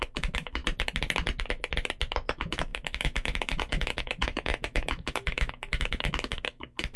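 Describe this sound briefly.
Continuous fast typing on a Momoka Zoo65 mechanical keyboard fitted with Silver Bullet Morandi frankenswitches, an FR4 plate and PBT keycaps: a dense run of keystrokes.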